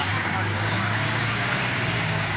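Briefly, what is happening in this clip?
Indistinct voices of onlookers talking in the background over a steady outdoor hiss of noise, picked up on a phone's microphone.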